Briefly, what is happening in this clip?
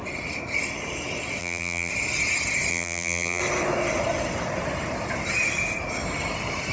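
Freight train of autorack cars rolling past on the rails.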